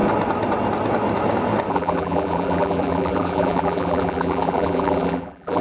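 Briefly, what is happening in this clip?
Mini portable 505 electric sewing machine running, sewing a straight stitch through cotton fabric.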